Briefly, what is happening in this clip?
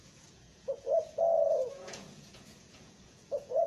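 Spotted dove (tekukur) cooing in the stuttering 'gagap' style.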